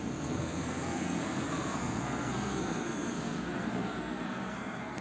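Low, steady rumble of a passing vehicle, growing louder through the middle and easing off near the end.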